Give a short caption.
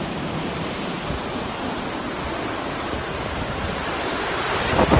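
Ocean waves breaking and washing up a sandy beach in slow rolling swells, with wind buffeting the microphone.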